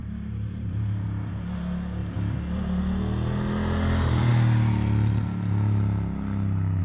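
Honda Africa Twin's parallel-twin motorcycle engine running steadily, with a swell of rushing noise that builds to a peak about four seconds in and then eases off.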